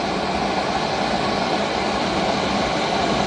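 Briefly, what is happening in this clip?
Steady aircraft engine roar, growing slightly louder.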